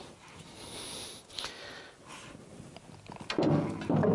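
A heavy lathe apron being worked by hand onto its feed rods: a few faint breaths and small rubbing noises, then several loud metal knocks in the last second or so, with a low ringing that carries on after them.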